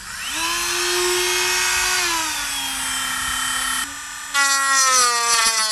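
Dremel rotary tool with a router attachment switched on: its motor whine rises to speed, then drops to a lower pitch about two seconds in. Near the end it grows louder and wavers as the router bit cuts into wood.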